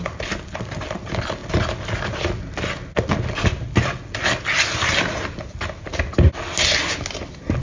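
Spatula scraping and folding thick creamed cake batter around a mixing bowl: a run of soft, irregular scrapes and squelches, with a sharper scrape about six and a half seconds in.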